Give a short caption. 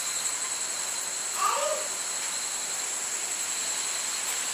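Insects chirring steadily at a high pitch.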